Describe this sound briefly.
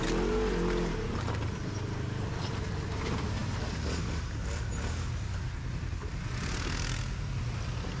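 Off-road vehicle engine revving up and down as it is driven along a rough trail.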